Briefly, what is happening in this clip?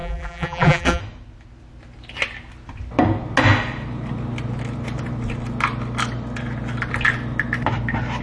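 Kitchen handling clatter while frying eggs: sharp clicks and knocks as an egg carton is handled and eggs are cracked into an oiled nonstick frying pan.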